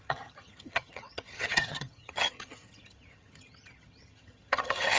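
Steel tumblers clinking and scraping against a clay pot and each other as rice-water is scooped up and drunk, in short clicks and brief noisy scrapes, with a longer, louder noisy rush about five seconds in.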